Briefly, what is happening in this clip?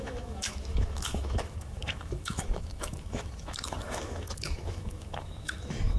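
Close-miked eating of spicy stir-fried chowmein noodles and raw green chillies: chewing and crunching with many sharp, wet mouth clicks at an irregular pace.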